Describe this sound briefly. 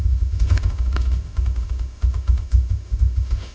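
Typing on a computer keyboard: a quick run of key clicks while a line of code is edited.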